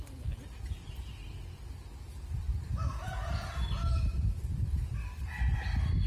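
A rooster crowing twice, about two and a half seconds in and again near the end, over a low rumble.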